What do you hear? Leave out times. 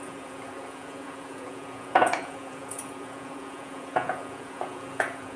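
A wooden rolling pin rolls out a thin sheet of dough on a round wooden rolling board. The wood gives a few sharp knocks.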